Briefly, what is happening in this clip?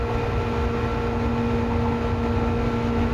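Seibu 2000 series electric train running at steady speed, heard from inside the car: a loud, steady motor whine over the rumble of the wheels on the rails.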